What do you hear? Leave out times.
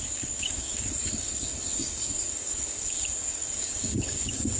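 Short, high bird chirps at irregular intervals over a steady high whine.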